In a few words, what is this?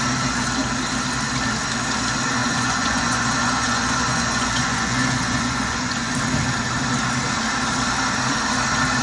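water tap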